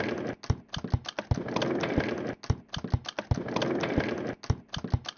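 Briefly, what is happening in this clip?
Typing on a keyboard.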